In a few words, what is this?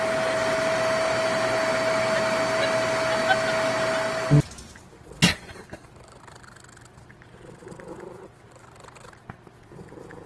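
vacuum cleaner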